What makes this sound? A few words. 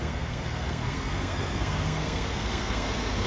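telehandler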